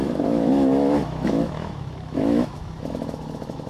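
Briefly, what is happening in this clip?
Dirt bike engine revving up and down again and again as it is ridden over rough ground.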